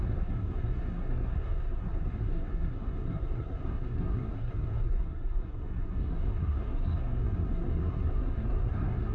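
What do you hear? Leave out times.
Bajaj Dominar 400's single-cylinder engine running at a steady speed while riding, with heavy wind rush on the microphone.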